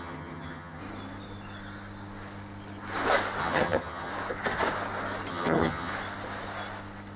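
A few short knocks and clicks of metal electrode clips and leads being handled and set down on the wooden bench, the loudest about three and a half and five and a half seconds in, over a steady low electrical hum.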